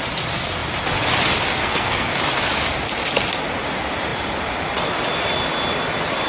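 Steady rushing background noise, with a few light clicks a little over two and a half seconds in and a faint thin high whine starting about four and a half seconds in.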